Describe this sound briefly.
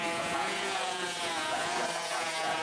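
Several 125 cc two-stroke underbone race motorcycles running at high revs, their overlapping buzzing engine notes rising and falling in pitch as the pack rides through the corners.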